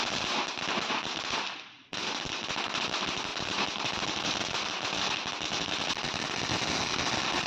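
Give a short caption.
'Candy Crush' ground firework burning: a dense, steady crackling and fizzing of sparks.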